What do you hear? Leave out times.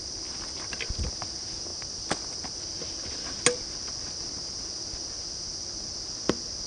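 Steady high-pitched drone of forest insects.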